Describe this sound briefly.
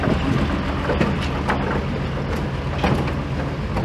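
Old Shaktiman army truck's diesel engine running steadily with a low drone, with a few sharp knocks and clicks scattered through.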